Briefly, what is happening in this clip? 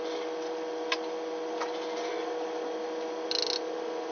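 Makita electric cutter's motor running at a steady speed, giving an even whine, with a couple of light ticks.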